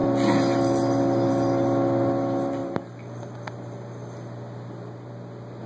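A steady hum of several held tones that cuts off abruptly with a click about three seconds in, leaving only a faint low electrical hum.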